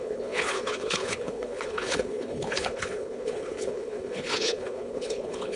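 Paper pages of a picture book being handled and turned: a scattered run of short papery rustles and flaps over a faint steady hum.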